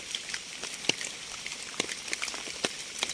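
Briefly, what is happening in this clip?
Steady rain, with many separate drops striking at irregular moments over a constant hiss.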